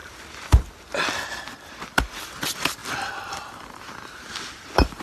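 Three sharp knocks of forge gear being handled and set down, the last the loudest, with soft scuffing and rustling in between.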